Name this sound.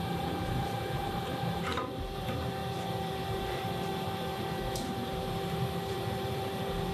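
CNC machine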